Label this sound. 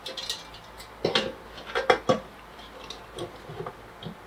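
tomato strainer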